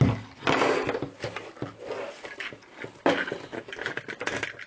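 Hard plastic knocks and clicks of a Body Glove AIRE full-face snorkel mask being handled and its snorkel piece pushed into place: two sharp knocks right at the start and another about three seconds in, with light rattling and scraping in between.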